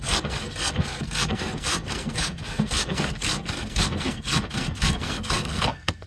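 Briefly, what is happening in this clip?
Bow saw cutting through a dry branch with quick, even back-and-forth strokes, in two long bouts with a short pause between them.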